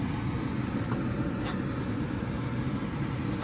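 Metal spatula scraping and clicking against a metal baking tray a few times while baked pork chops are turned. Under it runs a steady low machine hum.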